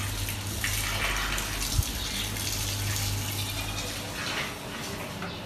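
Shower water running and spraying in a small tiled shower stall, a steady hiss, with a low steady hum that stops a little after four seconds in.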